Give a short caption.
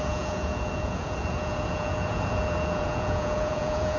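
Embraer 170 airliner's turbofan engines running at taxi power as the jet rolls across the apron: a steady whine with one strong held tone and a fainter higher one over a broad rush and low rumble.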